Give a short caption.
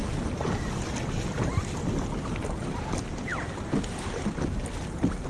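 Seawater lapping and splashing around a kayak, with small splashes and drips scattered through, under steady wind noise on the microphone.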